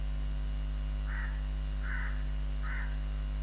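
A steady low electrical mains hum, with three short, harsh calls evenly spaced in the background in the second half.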